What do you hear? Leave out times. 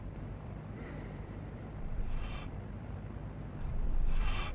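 A man breathing heavily, taking about five separate noisy breaths, the last one the loudest, over a steady low hum.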